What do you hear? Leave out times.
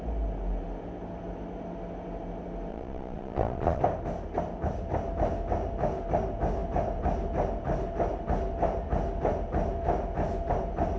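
Treadmill motor and belt running with a steady whine.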